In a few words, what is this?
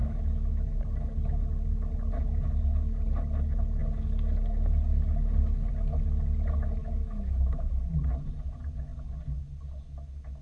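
motor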